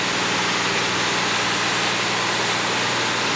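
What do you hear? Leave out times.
New engine running steadily under about 80% load on a dynamometer during its run-in, a loud, even drone with no change in speed.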